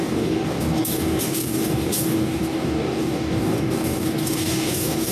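Thin aluminium armour wires of an armoured power cable scraping and clinking in short irregular bursts as they are bent back and forth by hand to snap them off, over a steady background hum.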